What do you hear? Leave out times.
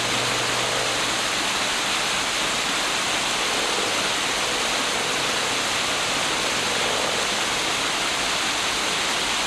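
Small waterfall spilling over boulders, an even splashing hiss of falling water that runs on without change.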